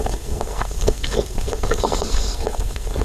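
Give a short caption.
Close-up chewing of mango-flavoured konjac jelly balls.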